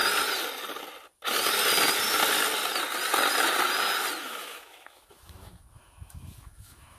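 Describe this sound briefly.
Cordless electric chainsaw cutting a small log, with a high whine over the chain noise.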